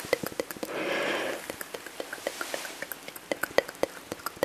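Close-microphone ASMR mouth sounds: a quick, uneven run of small wet clicks and smacks, with a breathy puff of air about a second in.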